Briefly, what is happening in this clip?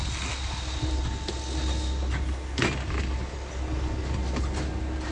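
Blocklaying work on site: scattered knocks, taps and scrapes of steel trowels and mortar on dense concrete blocks as they are bedded and levelled. Underneath is a steady low rumble with a faint hum.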